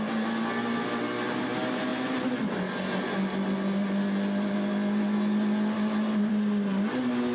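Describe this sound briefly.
Car engine heard from inside the cabin, running at a steady pitch that steps up and down a few times.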